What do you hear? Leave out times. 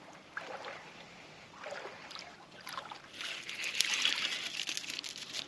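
River water trickling and sloshing.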